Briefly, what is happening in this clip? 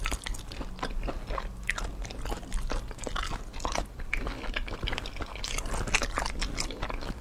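Close-miked eating: biting into and chewing pieces of spicy braised meat, with many short sharp mouth clicks and smacks. A steady low hum runs underneath.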